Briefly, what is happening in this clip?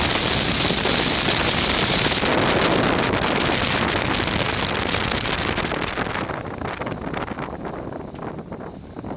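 Loud wind noise on a helmet camera's microphone with road noise from a BMW R1200RT-P motorcycle at dual-carriageway speed.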